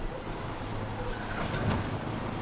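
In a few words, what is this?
bulldozer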